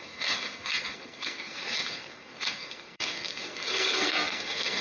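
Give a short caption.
Brambles and vines being cleared with a hand cutting tool.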